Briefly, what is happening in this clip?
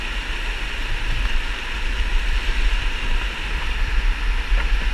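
Whitewater rapid rushing steadily around an open canoe running through it, over a low rumble, with a few knocks.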